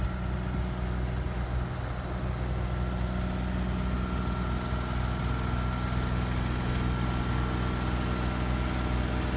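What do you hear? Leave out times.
Morbark D52SP stump grinder's 44 hp Perkins diesel engine running at a steady speed.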